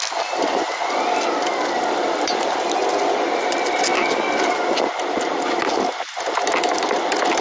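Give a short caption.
Hand tools tightening the front brake caliper bolts: scattered light metal clicks and clinks of the wrench and socket.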